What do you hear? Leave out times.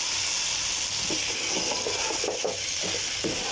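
Beef pieces in spice masala sizzling as they are fried down (bhuna) in a pot.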